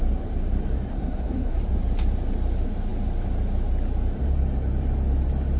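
A car being driven slowly on a narrow paved road: steady low engine and tyre rumble. The deepest part of the rumble grows a little stronger about four seconds in.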